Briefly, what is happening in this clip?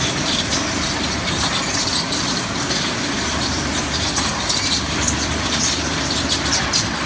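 Concrete roof tile making machine running.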